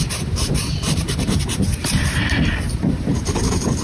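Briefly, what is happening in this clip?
Graphite pencil shading on sketchbook paper: many faint, quick scratching strokes.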